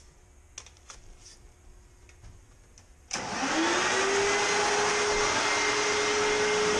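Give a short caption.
A few faint clicks.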